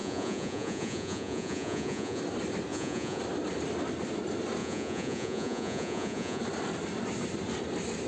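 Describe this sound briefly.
Freight train of open-top steel wagons rolling steadily past at close range: a continuous loud rumble of wheels on rail, with a few sharp wheel clicks over rail joints.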